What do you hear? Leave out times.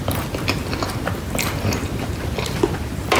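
A person biting and chewing a bacon cheeseburger close to the microphone, with short crackling clicks scattered throughout.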